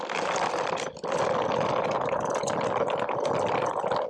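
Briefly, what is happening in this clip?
Hard plastic toy-wagon wheels rolling over rough asphalt and gravel.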